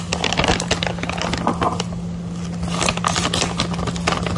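Plastic Pedigree Dentastix treat pouch crinkling as it is handled, in irregular crackles that are busiest at the start and again about three seconds in.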